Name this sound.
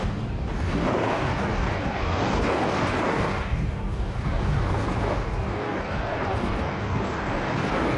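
ocean waves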